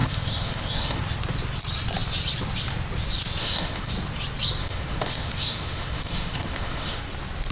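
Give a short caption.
Birds chirping over a low steady rumble.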